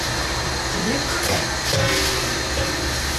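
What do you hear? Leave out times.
Kitchen knocks.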